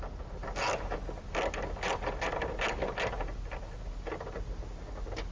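Ratcheting socket wrench with a 10 mm socket loosening a bolt: a series of short clicks about half a second apart, stopping about three seconds in, with a couple of fainter clicks later.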